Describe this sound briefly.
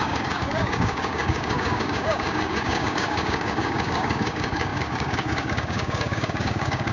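Two-wheel hand tractor's single-cylinder diesel engine running steadily with a fast, even chugging beat, with faint voices behind it.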